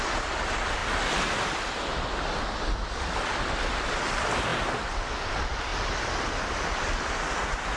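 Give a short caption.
Black Sea surf washing onto the beach, with wind buffeting the microphone as a low rumble.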